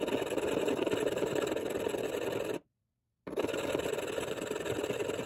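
Metal bottom of a faucet cartridge being rubbed by hand on an abrasive stone: a steady, dense scraping, in two stretches broken by a short gap a little before halfway. The grinding smooths the rough, corroded sealing surface whose bad seal makes the faucet drip.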